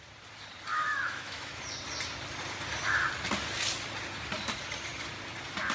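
Crows cawing, about three calls a couple of seconds apart, with a few sharp snaps and a steady low background hum.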